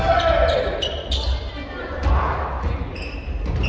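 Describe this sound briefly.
Several players' voices calling out across a gymnasium, mixed with repeated sharp thuds of a volleyball being hit and bouncing on the wooden floor. It all echoes in the large hall.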